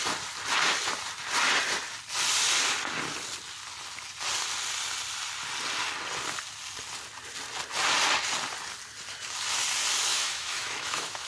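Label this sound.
sponge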